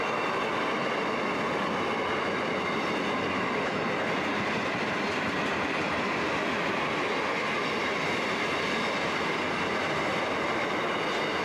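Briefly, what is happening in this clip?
Container wagons of an intermodal freight train rolling past close by, a steady wheel-on-rail rumble and clatter with a high ringing.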